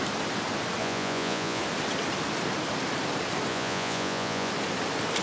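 Steady rushing of a river or stream flowing over rocks, with a faint click from dry twigs being handled at the start and another near the end.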